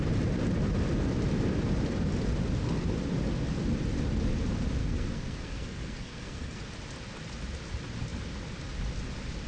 Berlin Bürknerstr., backyard window - Hinterhof / backyard ambience
00:34 Berlin Bürknerstr., backyard window
(remote microphone: AOM5024HDR | RasPi Zero /w IQAudio Zero | 4G modem
Berlin, Germany, 23 August